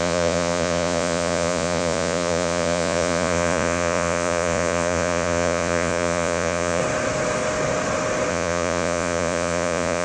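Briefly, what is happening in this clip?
Electric bounce-house inflator blower starting up.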